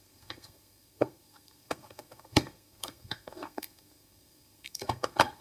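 Handling noise from a cardboard phone box and its plastic-wrapped accessories: scattered taps, clicks and rustles as fingers lift items out of the tray, with a quick run of clicks near the end.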